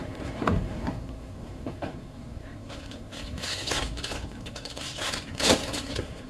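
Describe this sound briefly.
Foil wrappers of 2018 Bowman Jumbo baseball card packs crinkling and tearing as they are pulled from the box and ripped open, in several bursts with short quieter gaps and a few sharp crackles.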